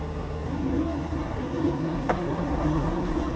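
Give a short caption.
2015 Jeep Grand Cherokee driving slowly on a rough dirt track: a steady engine hum that wavers now and then over the low rumble of tyres on gravel and leaves.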